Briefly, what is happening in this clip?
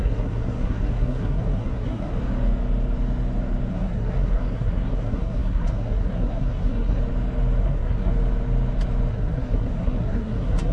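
John Deere 5100M tractor's four-cylinder diesel engine running steadily under way.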